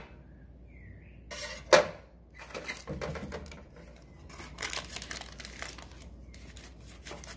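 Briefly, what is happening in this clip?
Small metal tart pans being handled on an aluminium sheet pan as baked mini tarts are lifted out: clinks and scraping.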